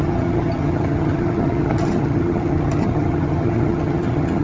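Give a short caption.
Stick-welding machine running with a steady low hum while the electrode is set on the work, before the arc is struck.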